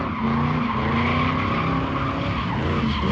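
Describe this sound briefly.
A car doing donuts: the engine revs rise and fall over and over while the rear tyres squeal and slide.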